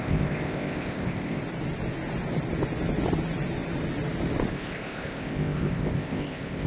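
Wind buffeting the phone's microphone on the open deck of a ship under way, with the wash of water and a steady low hum underneath.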